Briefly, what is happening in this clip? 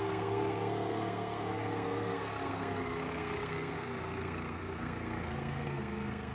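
V8 engine of a modified Oliver pulling tractor running hard under load as it drags a weight sled down the track. Its note holds fairly steady.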